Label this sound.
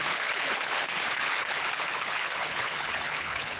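audience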